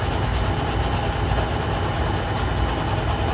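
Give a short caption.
Black colored pencil shading on paper, a steady scratching as the lead is rubbed back and forth to fill in an area solid black.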